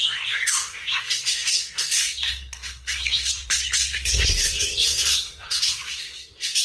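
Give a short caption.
Budgerigars warbling and chattering in a dense run of rapid chirps, clicks and squawks, with a few short pauses. A few dull thumps come through.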